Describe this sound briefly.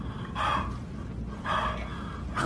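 A person gasping.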